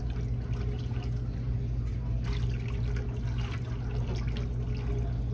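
Red silicone whisk stirring milk gravy in a skillet, with wet sloshing and bubbling as the gravy comes up to a boil and starts to thicken.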